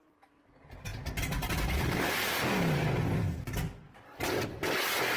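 High-performance marine engine of a 42-foot Fountain powerboat starting and revving hard, loud and raw. It eases off, is revved again about halfway in, and the pitch falls away after each rev.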